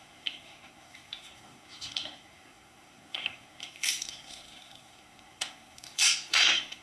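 Clear sticky tape being pulled from a small desk dispenser and torn off, with paper handled in between: scattered faint rustles and clicks, a sharper tearing sound about three and a half seconds in and two louder ones near the end.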